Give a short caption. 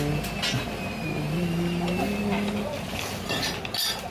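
A few sharp metallic clinks and clanks of tools being handled in a motorcycle repair shop.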